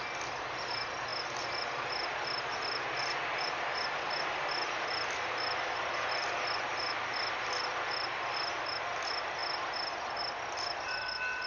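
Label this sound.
insect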